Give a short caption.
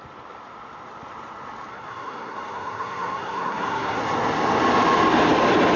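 Passenger train approaching and passing close by.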